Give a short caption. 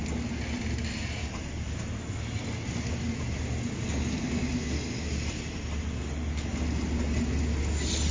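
Passenger train coaches rolling slowly past, a low rumble of wheels on rail.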